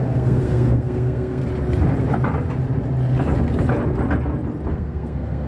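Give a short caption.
Kato crawler excavator's diesel engine running steadily under load, heard from inside the cab, as the boom and bucket work through mud. Short whining tones from the hydraulics come and go, with a few knocks.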